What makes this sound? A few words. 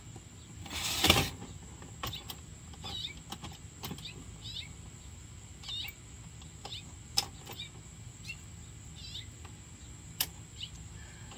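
power tool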